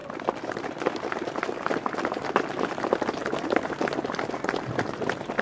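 A crowd applauding: dense, irregular clapping that starts up at once, then is cut off abruptly at the very end.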